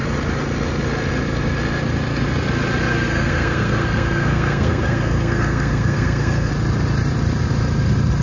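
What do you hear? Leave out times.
City street traffic: motor vehicles running and passing.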